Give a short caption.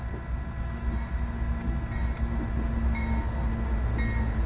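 CSX diesel freight locomotive approaching, its engine rumble and the train's rolling noise growing louder, with two horn blasts.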